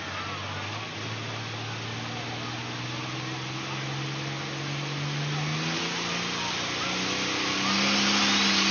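Super stock pulling tractor's turbocharged diesel engine running at low speed and slowly building revs. Near the end a high turbocharger whine climbs steeply in pitch as the engine spools up for the pull.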